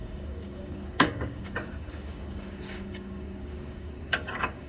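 Stainless-steel parts of a vertical form-fill-seal powder packing machine clanking as they are handled by hand: a sharp clank a little over a second in, a lighter one soon after, and three quick clanks near the end, over a steady low hum.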